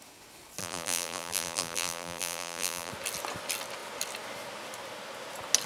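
Ratchet wrench clicking rapidly as it runs down the nut on a new ATV tie rod end, starting about a second in.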